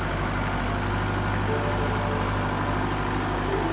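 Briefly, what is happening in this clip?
A heavy work machine's engine running steadily.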